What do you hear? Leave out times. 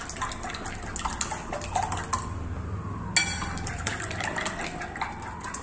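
Two raw eggs being beaten with a plastic spoon in a bowl.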